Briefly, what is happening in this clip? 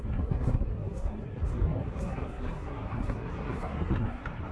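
Wind buffeting the camera microphone in a steady low rumble, with faint shouts of football players on the pitch coming through in places.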